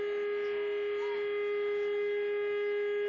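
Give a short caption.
A single steady droning note on amplified electric guitar, held with its overtones without fading.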